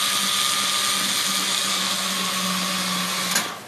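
Cordless electric screwdriver running steadily as it drives a screw into the camera's snout, stopping with a click about three and a half seconds in.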